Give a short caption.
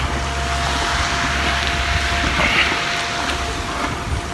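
Wind buffeting a phone microphone on a moving bicycle.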